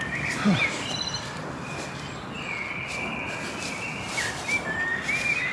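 Small birds singing in woodland, short whistled phrases again and again, over the scuffs and rustles of a person handling a heavy motorcycle on the forest floor, louder near the end.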